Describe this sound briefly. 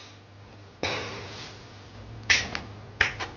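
Finger snapping.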